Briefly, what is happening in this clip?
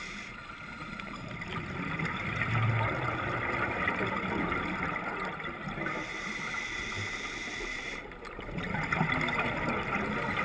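Scuba diver's regulator breathing underwater.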